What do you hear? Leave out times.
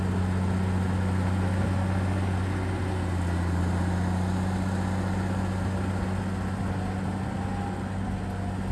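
Heavy diesel engine of earthmoving machinery running steadily under a constant load.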